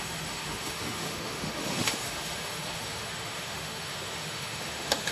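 Chestnut mushroom broth boiling steadily in a stainless steel saucepan on an induction hob, a continuous bubbling hiss. A few light clicks and a brief clatter near the end, from the utensils against the pan.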